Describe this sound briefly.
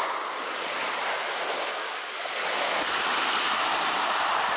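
Sea waves washing onto the shore.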